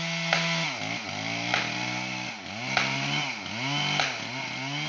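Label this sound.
chainsaw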